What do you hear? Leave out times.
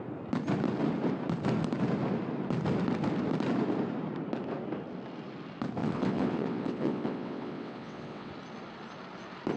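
Aerial firework shells bursting.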